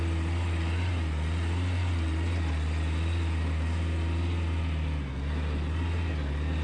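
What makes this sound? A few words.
buggy engine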